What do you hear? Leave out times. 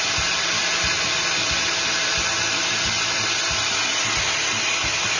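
Angle grinder with a thin cutting disc running at a steady high speed.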